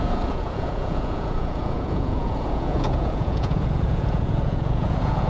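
Motorcycle engine running and wind rushing over the rider's microphone as the bike slows on a rough, broken road, with a few sharp clicks about three seconds in.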